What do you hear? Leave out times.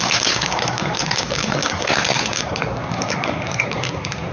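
Plastic bread wrapper crinkling and rustling as a packaged bun is handled and unwrapped.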